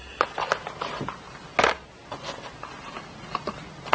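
Small cardboard boxes being handled: a run of light taps, knocks and scrapes as they are lifted from a larger box and set down on a wooden tabletop, with the firmest knocks at the start, just before two seconds in and near the end.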